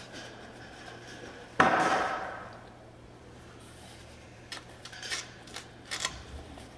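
Metal clang about one and a half seconds in that rings on for roughly a second, then a few short metallic clicks and taps near the end. These are hand tools and metal parts knocking against each other while a power steering pump's mounting bracket is worked into line.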